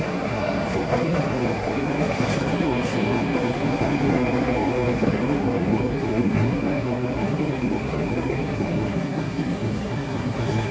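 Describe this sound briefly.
Moscow Metro trains running along the platform: a steady loud rumble of wheels on rail.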